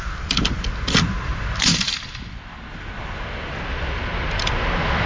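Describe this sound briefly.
Pneumatic nail gun firing nails through OSB subfloor panels into timber joists.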